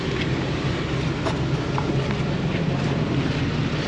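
Jeep Wrangler engine idling steadily, with a few short clicks over it.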